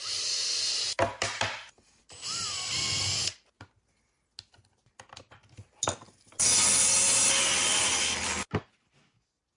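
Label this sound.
power drill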